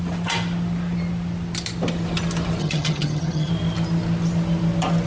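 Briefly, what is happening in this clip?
Scattered sharp clicks and clinks of metal tongs against a vertical propane smoker's wire racks and a metal baking sheet as smoked Cornish hens are lifted out.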